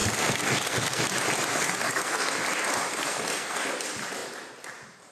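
Congregation applauding after a call of "Hallelujah", the clapping dying away near the end.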